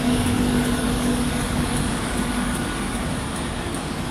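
Class 91 electric locomotive running past with a steady rumble of wheels on rail and a steady low electric hum that stops about two-thirds of the way through.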